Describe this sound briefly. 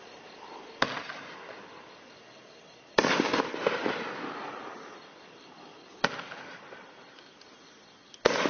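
Raccoon Fireworks 'Uncle Sam' 9-shot 3-inch nishiki cake firing one shot at a time.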